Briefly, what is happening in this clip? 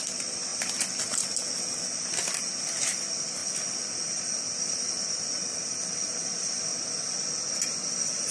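Dry pasta and its packet crackle and rattle as it is handled and poured into a pot.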